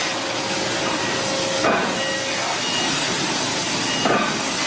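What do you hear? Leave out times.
Forge-shop noise from hydraulic forging machinery working hot steel: a steady hiss with a constant hum and scattered knocks.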